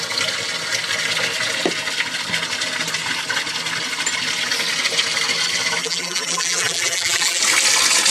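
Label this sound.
water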